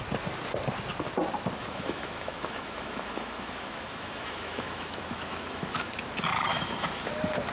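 Hoofbeats of a skewbald Irish cob cantering on grass, with one loud, breathy burst of sound from the horse about six and a half seconds in.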